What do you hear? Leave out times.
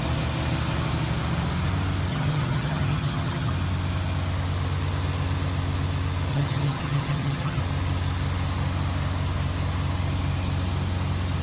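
Cessna O-2A cockpit engine drone in flight while the front engine is shut down and its propeller feathered, leaving the rear engine running.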